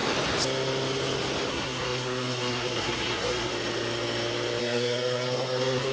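Suzuki GSX-R motorcycle's inline-four engine running at a steady cruising speed under wind noise on the microphone, with a brief click near the start. From about four and a half seconds in, the engine note climbs as the bike accelerates.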